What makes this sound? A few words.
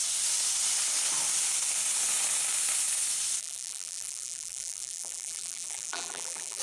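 frying pan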